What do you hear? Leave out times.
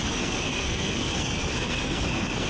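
Water rushing out of a dam's sluice outlets and churning in the stilling basin below: a steady, unbroken rushing noise.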